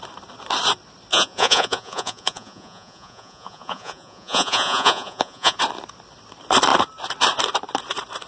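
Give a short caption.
Scraping, creaking and crackling as a hand grips the base plate of a low-temperature-difference Stirling engine that has frozen onto the ice beneath it and wrenches it loose.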